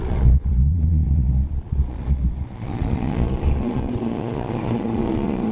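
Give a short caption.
Muscle car engine driving past.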